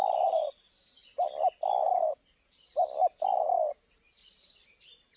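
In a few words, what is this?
dove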